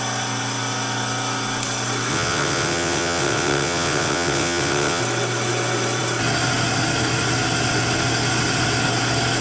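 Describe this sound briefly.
Metal lathe running with a steady hum, turning a nut blank in its chuck while the cutting tool shapes its outside.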